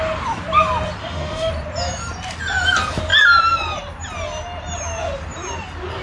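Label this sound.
puppy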